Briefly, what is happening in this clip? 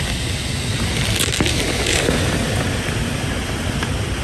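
Steady hiss of heavy rain in a night thunderstorm.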